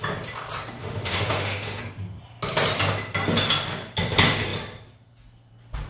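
Rummaging through tools and parts, with irregular clinks, knocks and rustling, the loudest clatters about two and a half and four seconds in. Under it runs a faint steady low hum.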